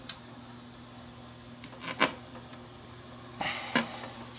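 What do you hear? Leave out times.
Pull chain on the back of a Harley-Davidson neon clock being handled: a scatter of sharp clicks and light rattles from the bead chain and its pull-chain switch, over a low steady hum.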